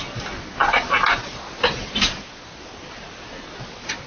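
A few short clicks and knocks in the first half, then quiet room tone.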